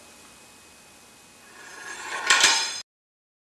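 A metal spoon slides down a tilted oiled-timber board. The scrape builds from about two seconds in and ends in a couple of sharp clinks, then the sound cuts out dead for most of a second.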